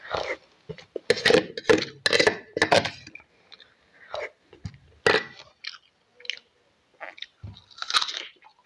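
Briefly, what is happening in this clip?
A person eating close to the microphone: irregular crunching and chewing of fried rice and raw onion.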